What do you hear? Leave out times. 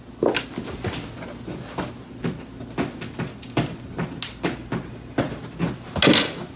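Pillows and bedding being handled while a bed is made: scattered soft rustles and thumps.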